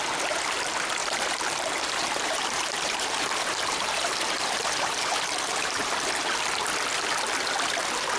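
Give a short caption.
A small woodland brook running over rocks: a steady rushing and trickling that grows gradually louder.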